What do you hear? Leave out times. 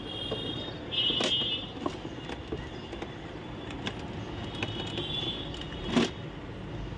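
A few sharp clicks and knocks as a screwdriver drives screws into the plastic housing of an Epson L3210 printer's scanner unit.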